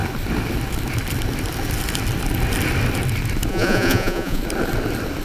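Wind buffeting the camera's microphone as it rides down a ski slope, over the hiss and scrape of the rider's edges sliding on snow, which grows louder for a moment about halfway through.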